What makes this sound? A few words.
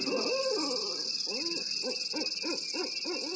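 owl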